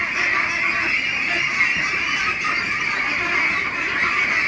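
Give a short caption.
A flock of Pekin ducks quacking, many voices overlapping in a dense, steady din.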